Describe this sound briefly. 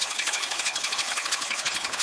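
Vintage single-cylinder, hopper-cooled stationary engine running, with a steady rapid clatter and louder spells now and then.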